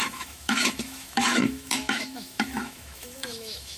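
A spatula scraping and knocking against a pan during stir-frying, in repeated strokes about twice a second, with food sizzling underneath. The strokes thin out over the last second or so.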